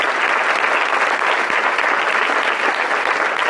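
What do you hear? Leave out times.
Audience applauding, many hands clapping together.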